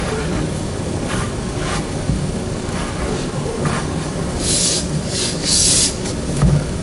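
Pencil drawing on paper: soft scratchy strokes, a few faint ones at first, then louder strokes lasting about a second each between roughly five and six seconds in. A single dull knock follows shortly after.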